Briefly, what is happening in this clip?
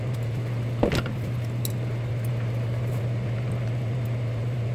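A steady low hum runs throughout, with scattered sharp clicks.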